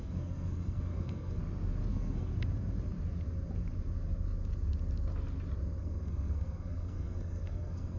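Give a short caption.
Wind on the microphone: a steady low rumble, with a few faint ticks over it.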